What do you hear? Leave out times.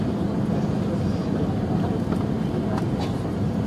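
Steady cabin noise inside an Airbus A380 on final approach: a low, even rumble of airflow and engines, with a few faint clicks.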